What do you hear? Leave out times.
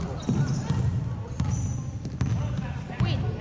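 Game sounds of a youth basketball game in a gym: a basketball bouncing on the hardwood floor, short high sneaker squeaks, and indistinct shouting from players and spectators, all echoing in the hall.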